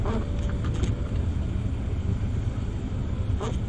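Car interior noise while driving in heavy rain, heard from a dashcam: a steady low rumble of road and engine under a hiss of rain on the windshield, with a windshield wiper sweeping near the end.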